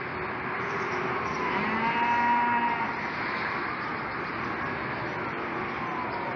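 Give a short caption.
Emergency siren wailing, its pitch slowly rising and falling, over steady city background noise.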